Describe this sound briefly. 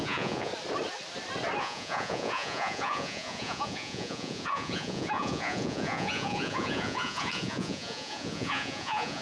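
Dogs barking repeatedly in short, sharp barks, some in quick clusters, over background voices.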